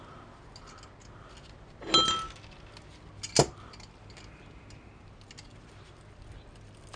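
Channel-lock pliers clinking and knocking against the steel stator of a drill motor while copper windings are twisted out: a ringing metallic clink about two seconds in, a sharp knock about a second and a half later, and small clicks between.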